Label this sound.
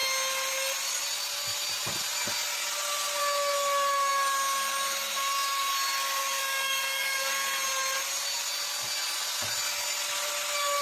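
router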